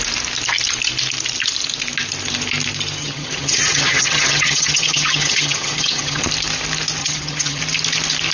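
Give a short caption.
Egg-and-milk-soaked bread slices frying in hot oil in a pan: a steady crackling sizzle full of small spattering pops.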